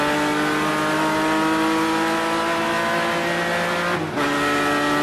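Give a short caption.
BMW E36 race car's engine heard from inside the cockpit under hard acceleration.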